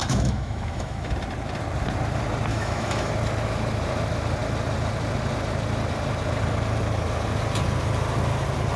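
A motor vehicle engine running steadily with a low hum. A single loud thump comes about half a second in, standing well above the engine.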